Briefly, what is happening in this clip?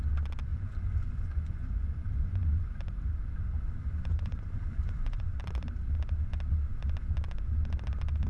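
Jeep Wrangler TJ driving slowly along a rough dirt trail: a steady low rumble of engine and drivetrain, with scattered clicks and knocks from the body and suspension over the ruts.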